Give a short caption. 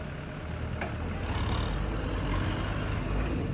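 Diesel engines of heavy earthmoving machinery running with a steady low rumble.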